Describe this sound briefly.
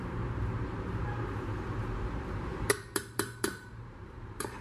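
A metal spoon stirring a thick chocolate and milk mixture in a stainless-steel pan: steady scraping against the pan, with several short runs of quick clinks as the spoon strikes the side of the pan.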